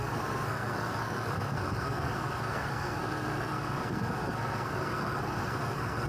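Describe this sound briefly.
New Holland 1530 combine harvester running steadily while harvesting: its engine together with the rattle of the cutting and threshing machinery.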